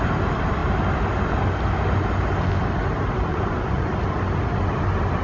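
Steady hum of road traffic with a low rumble, unbroken throughout.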